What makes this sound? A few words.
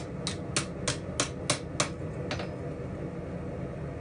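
hammer on anvil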